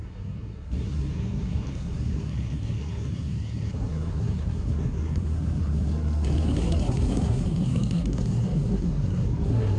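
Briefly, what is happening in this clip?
Car engines running, with a steady low rumble.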